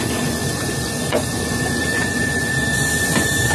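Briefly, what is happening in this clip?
Tow chains clinking against steel as they are handled at the front of a semi truck.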